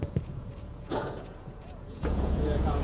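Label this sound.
voices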